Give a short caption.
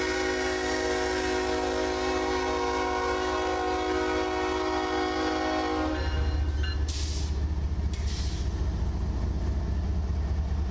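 Diesel freight train's lead locomotive sounding its horn as it passes: a long blast, a short one.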